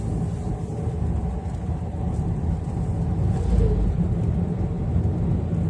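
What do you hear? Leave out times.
Car interior noise while driving: a steady low engine and tyre rumble.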